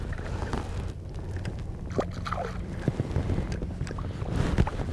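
Water sloshing and lapping around a float tube, with a few scattered faint ticks and small splashes from a hooked bass being fought near the surface.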